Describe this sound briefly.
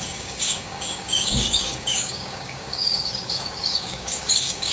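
Ultrasonic dental scaler tip working against a dog's teeth, with irregular high-pitched squeaks and crackles throughout.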